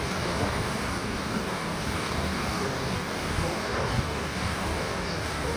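Steady rushing outdoor noise: wind buffeting the microphone with a low rumble, over a constant wash like moving water.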